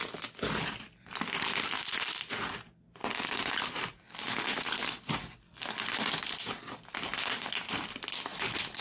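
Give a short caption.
Hands squeezing and kneading a thick crunchy slime studded with small beads.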